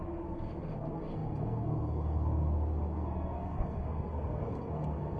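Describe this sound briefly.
Diesel locomotive engine idling.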